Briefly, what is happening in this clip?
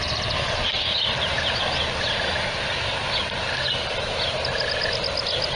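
Several birds calling: quick high chirps, short trills and downward-swooping whistles.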